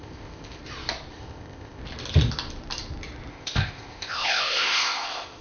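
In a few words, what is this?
tape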